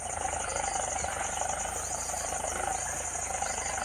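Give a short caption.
Evening pond chorus.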